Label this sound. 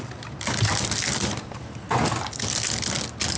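card pack wrapper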